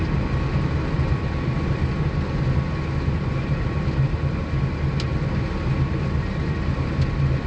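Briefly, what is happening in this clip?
Claas Lexion combine running steadily while harvesting soybeans, heard inside the cab: a continuous low engine and threshing drone with a thin, constant high whine over it.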